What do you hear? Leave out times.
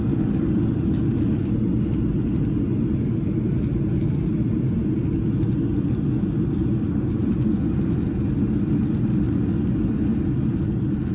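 Steady roar of a Boeing 737 airliner in flight, heard inside the cabin: engine and airflow noise, deep and even.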